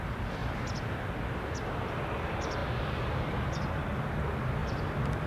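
Airbus A320-family airliner's turbofan engines giving a steady low rumble with a broad rushing noise as it rolls down the runway. A faint high chirp repeats roughly once a second.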